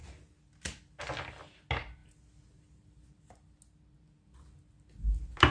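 Tarot cards handled on a tabletop: a few sharp taps and short rustles of cards, then a louder thump with a rustle near the end.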